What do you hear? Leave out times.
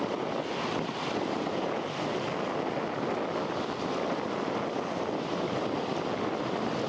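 Fast, shallow river rushing over boulders and rapids: a steady, loud rush of water with no breaks.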